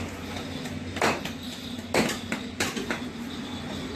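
Goat meat being chopped with a heavy blade: three sharp strikes about a second apart.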